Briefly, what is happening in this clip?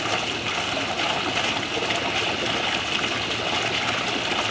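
Three upright foaming water jets of a small pool fountain shooting up and splashing back into the basin: a steady rushing splash of falling water.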